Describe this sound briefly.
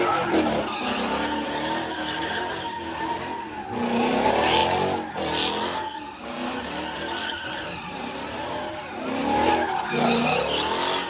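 A car doing donuts: tyres squealing and skidding while the engine is held at high revs, the revs rising and falling in repeated swells.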